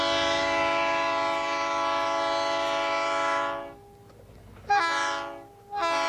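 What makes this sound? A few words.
train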